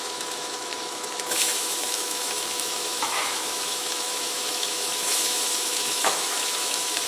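Sliced onions dropping into a hot skillet of butter and meat drippings and frying with a steady sizzle, which grows louder about one and a half seconds in as more onions hit the fat. A faint steady tone runs underneath, with a few light knocks of the bench scraper.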